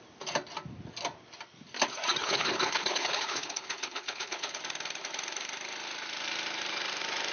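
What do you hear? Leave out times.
Patriot Forester mulcher's 10 hp Tecumseh engine pull-started from cold on choke.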